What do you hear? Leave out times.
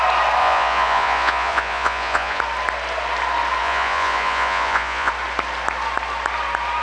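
A large audience applauding and cheering.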